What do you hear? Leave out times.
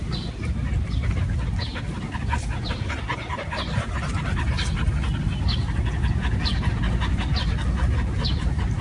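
Dogs panting.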